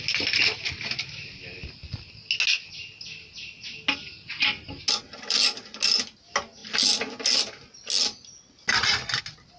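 Hand tools clicking and clanking on the cylinder-head bolts of an old belt-driven air compressor pump: an irregular run of short, sharp metallic clicks, some in quick runs.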